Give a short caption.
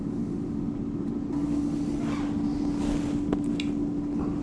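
Cosori air fryer running: a steady fan hum with a rush of air.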